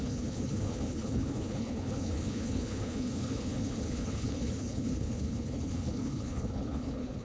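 Hot-air balloon's propane burner firing in one long, steady blast that cuts off near the end.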